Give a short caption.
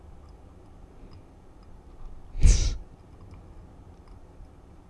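Small screwdriver and tiny screws working on a KBDPad MKII number pad's case.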